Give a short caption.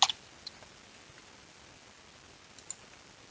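A few isolated computer keyboard and mouse clicks over near silence.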